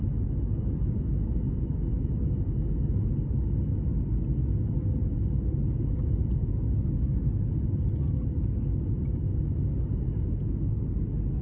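Steady low rumble of airliner cabin noise on the landing approach: engine and airflow noise heard from inside the cabin, with a faint steady hum over it.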